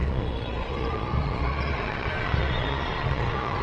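Volleyball hall din: many balls thudding on the hardwood courts and being struck, over crowd chatter, echoing in a large hall.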